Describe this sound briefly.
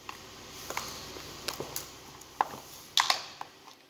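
Flat leather boots stamping on and crushing raw chicken pieces on a concrete floor.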